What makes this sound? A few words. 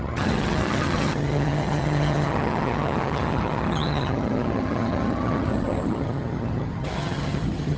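traffic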